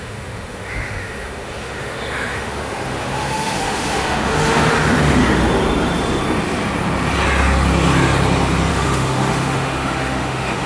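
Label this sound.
crow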